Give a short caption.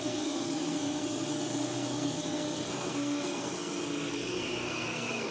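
Bosch Aquatak electric pressure washer's motor and pump running while the long lance sprays water onto concrete.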